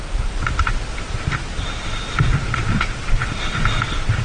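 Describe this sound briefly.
Mountain bike riding over a dirt trail, heard from a camera on the bike or rider: steady rumble with rattles and a scatter of sharp knocks over bumps.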